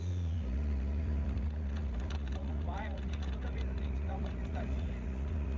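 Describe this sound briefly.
Volkswagen Gol's engine heard from inside the cabin while driving, its note climbing steadily under acceleration.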